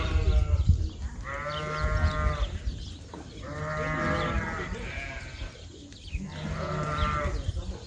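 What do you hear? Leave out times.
Lambs bleating.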